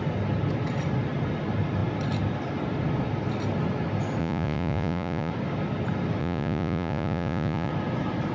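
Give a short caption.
Wood pellet production line machinery running steadily: a loud, even mechanical rumble with a few faint steady whining tones above it.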